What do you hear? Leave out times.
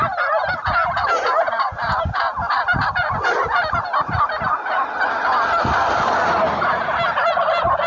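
A flock of domestic turkeys gobbling and calling all at once, a dense, continuous chatter of many birds.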